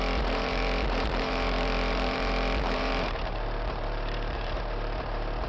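Heavy bass from two Kicker CVX 15-inch subwoofers driven by a 5500-watt amplifier, loud enough to overload the recording. The bass line changes about three seconds in.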